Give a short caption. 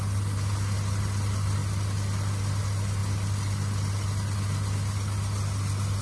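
Old Allis-Chalmers combine harvester running steadily as it works, a loud low engine hum with the hiss of its machinery.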